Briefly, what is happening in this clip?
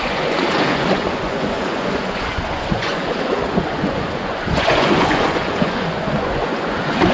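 River water rushing through riffles and small rapids and splashing around a kayak's bow, with wind rumbling on the microphone.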